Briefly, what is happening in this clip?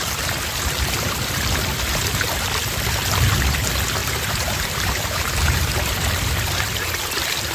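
Muddy rainwater runoff pouring over a small earthen ledge on a dirt road, a steady rushing splash with a low rumble.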